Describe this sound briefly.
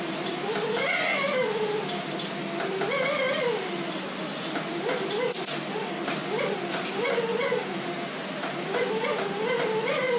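A cat meowing: a few separate drawn-out meows that rise and fall in pitch.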